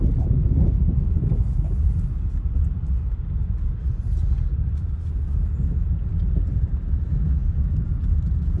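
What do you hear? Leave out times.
Steady low rumble of a car driving slowly over the wooden planks of a pier, heard from inside the cabin.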